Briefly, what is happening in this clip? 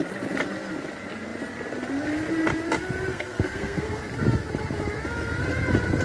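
Magic Mobility Extreme X8 power wheelchair's electric drive motors whining as it drives over a rough, stony gravel track, with the wheels and frame knocking and clattering over stones.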